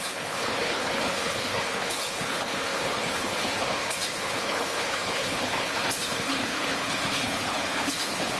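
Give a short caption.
HMK1600 corner-spout doypack filling and sealing machine running: a steady mechanical hum with several steady tones, cut through by sharp clacks in an even cycle.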